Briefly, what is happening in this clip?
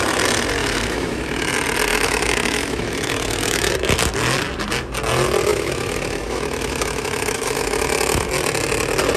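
Pickup truck doing a burnout in circles: the engine is held at high revs while the rear tyres spin on the pavement.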